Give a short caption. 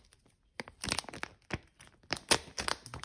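Protective plastic film being peeled off a new Samsung Galaxy M52 5G smartphone, crackling and crinkling in a run of irregular bursts.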